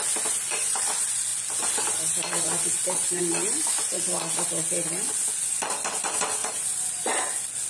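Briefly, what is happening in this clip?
Onion masala sizzling as it fries in a steel pot, with a steel spoon stirring and scraping against the pot.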